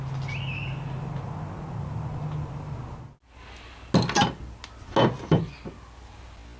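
A heavy steel meat cleaver knocking on weathered wooden boards as a hand lays it down: two sharp knocks about a second apart, each followed by a smaller knock. Before that, a low steady hum that cuts off just before halfway.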